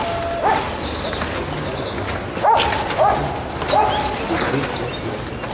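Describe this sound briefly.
Cutlass (machete) chopping through weeds and plant stems.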